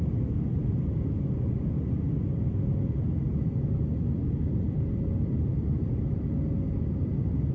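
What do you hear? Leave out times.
Airbus A320-200 jet engines and airflow heard from inside the passenger cabin during the climb after takeoff: a loud, steady low rumble.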